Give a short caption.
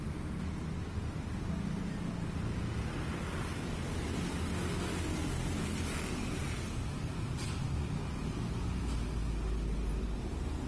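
Road traffic: engines of passing motor vehicles, a low rumble that swells and fades several times.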